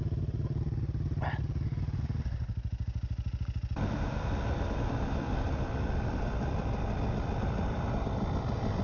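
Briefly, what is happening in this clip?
KTM EXC 250 enduro motorcycle engine running while being ridden.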